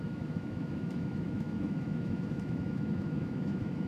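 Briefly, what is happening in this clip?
Steady cabin noise of a jet airliner on approach, heard from a seat over the wing: a dense, low rush of engine and airflow noise with a faint steady whine on top.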